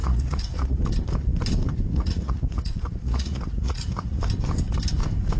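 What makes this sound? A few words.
horse hooves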